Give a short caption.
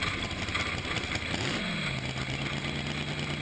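Slingshot dragster's engine at full throttle.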